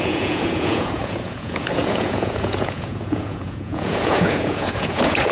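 Water splashing and dripping at the side of a kayak as a fluke (summer flounder) is lowered by hand into the sea, with a cluster of sharper splashes near the end.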